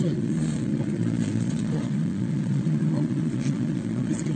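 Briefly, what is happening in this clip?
Indistinct voices of a crowd of reporters over a steady low background hum, with scattered clicks and knocks from handheld microphones being moved as the huddle breaks up.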